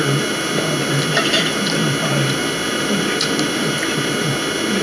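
Steady electrical hum and hiss with a few faint, brief clicks.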